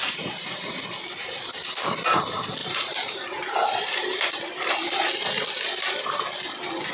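Onions and green chillies sizzling in oil in a nonstick pan, with clicks from a spatula stirring and chopped vegetables tipped in from a bowl.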